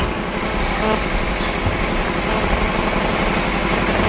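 Steady background drone and hiss with a faint low hum, picked up through the microphone between chanted lines.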